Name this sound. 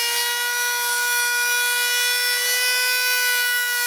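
router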